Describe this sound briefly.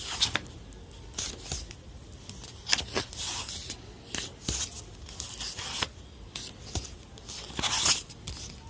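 Paper pages of a large softcover workbook being turned and handled: repeated, irregular papery swishes and rustles.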